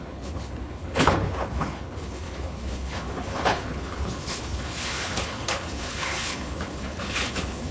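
Knocks and clatter of a metal baking tray and tongs as loaves are moved about on it, the loudest knock about a second in, over a steady low hum.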